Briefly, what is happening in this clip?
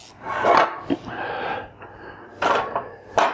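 Metal extension tables of a Shopsmith Mark 7 being slid off and handled: a few sharp clunks.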